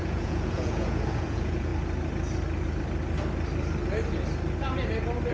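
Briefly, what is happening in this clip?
Mitsubishi Delica 4x4 van's engine idling steadily in a workshop.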